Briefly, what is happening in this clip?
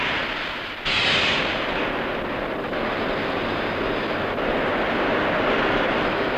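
Drop hammer forging a red-hot blank into a jet-engine compressor wheel disc: heavy blows, each starting sharply and dying away slowly.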